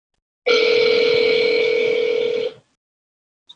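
A telephone ring tone: one steady ring lasting about two seconds, starting about half a second in.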